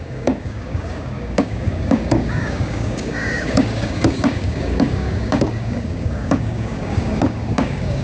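A heavy curved fish knife chops through a flathead fish's body and strikes a thick wooden chopping board. The sharp knocks come unevenly, about one or two a second.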